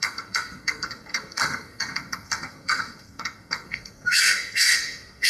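Scattered light clicks and knocks, then two loud, hissing forced exhalations about four and five seconds in, as the lifter strains under a heavy barbell back squat.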